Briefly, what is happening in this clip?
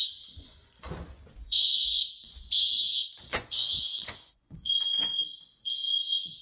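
Building fire alarm sounding the three-beat evacuation pattern.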